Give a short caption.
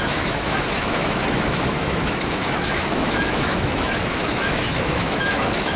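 Continuous clattering and rattling of a railway station's metal structures and overhead-wire gantries shaking in a strong earthquake.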